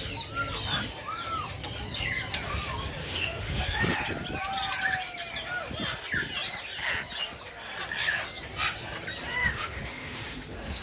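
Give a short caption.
Many caged birds, parrots among them, calling at once: a dense, overlapping mix of chirps, whistles and squawks.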